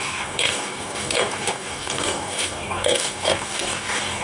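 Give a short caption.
Metal kitchen tongs clicking and clattering against a nonstick frying pan as fried bread slices are handled.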